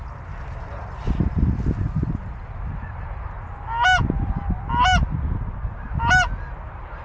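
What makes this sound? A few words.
goose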